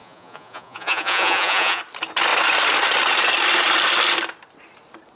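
Jack pulled out from under the van across concrete: a short scrape, then a steady metallic rolling and scraping noise of about two seconds that stops suddenly.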